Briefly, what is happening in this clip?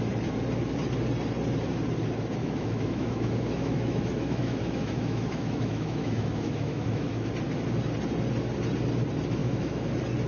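Kartar 3500 combine harvester running steadily while harvesting rice: a continuous, unchanging drone of engine and threshing machinery, heard from the operator's seat.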